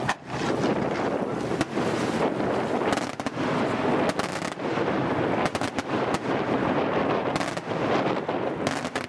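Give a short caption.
Daytime aerial fireworks.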